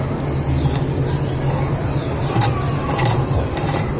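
A small bird chirping faintly: a run of quick, high, falling notes, about four a second, ending near the end. Two light clicks about two and a half and three seconds in are the loudest moments.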